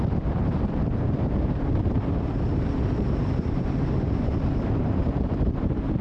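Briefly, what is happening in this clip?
Wind rushing over the microphone of a Nitro bass boat running at speed on its Mercury outboard, with the engine's hum and water noise underneath. The engine's tone comes up a little a few times.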